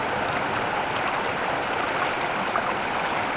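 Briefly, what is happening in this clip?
Running water rushing steadily and evenly, the continuous sound of flowing water.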